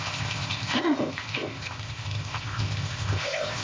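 Sliced onion frying in a pan of hot oil: a steady sizzle with fine crackles, at the start of frying while the onion is still raw.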